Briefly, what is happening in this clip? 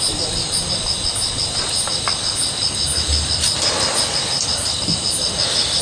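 Night insects, crickets among them, chirping: a steady rapid trill throughout.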